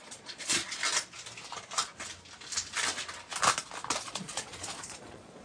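Foil wrapper of a Topps Opening Day baseball card pack crinkling and tearing as it is pulled open by hand, a run of sharp crackles that stops about four and a half seconds in.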